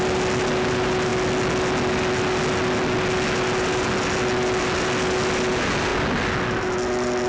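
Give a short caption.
Electric motor and propeller of an Apprentice S 15e RC plane running at a steady high throttle, a held whine heard from on board under a loud rush of air over the microphone.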